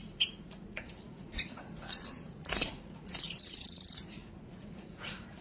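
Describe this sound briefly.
Blue nuthatch (rambatan doraemon) calling.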